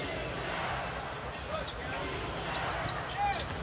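A basketball being dribbled on a hardwood court over the steady murmur of an arena crowd.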